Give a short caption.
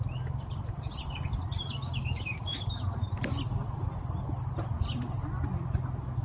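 Small birds singing, with many short, quick chirps and trills, over a steady low rumble.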